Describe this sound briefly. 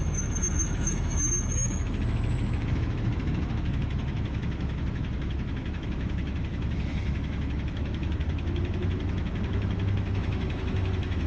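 Road traffic on a busy city road: the steady rumble of car, bus and truck engines and tyres.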